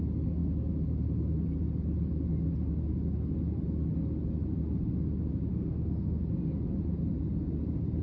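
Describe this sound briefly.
Steady cabin drone of a Boeing 737-700 in climb: its CFM56-7B engines and the rush of air, heavy in the low range with a faint steady hum above, even in level throughout.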